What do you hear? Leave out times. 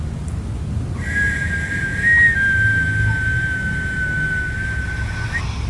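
A person whistling.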